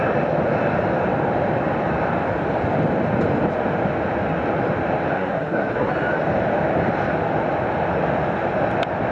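Steady roar of jet aircraft engines at an airport.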